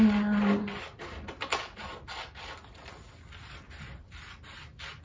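Scissors cutting paper in a steady run of short snips, about three a second, with one sharper snip about one and a half seconds in.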